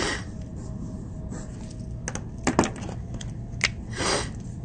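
A pen stroking on paper, then several light sharp clicks and taps as pens are handled on the desk, and another short rub on the paper near the end.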